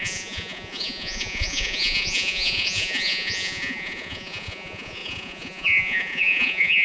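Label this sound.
bird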